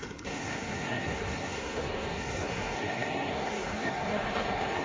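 Makita stick vacuum cleaner running steadily with a constant high-pitched whine over its motor noise, starting about half a second in.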